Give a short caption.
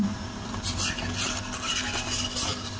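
Spoon scooping and scraping cornflour out of a plastic packet: faint scrapes and packet rustles.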